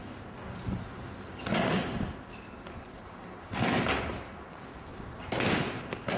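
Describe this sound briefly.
Heavy thuds and slams of dancers' bodies and feet hitting the floor, a few times over, each one trailing off in a short echo.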